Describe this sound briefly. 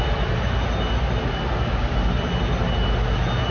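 Steady low rumble and hiss of a large factory hall, with faint steady high-pitched whines.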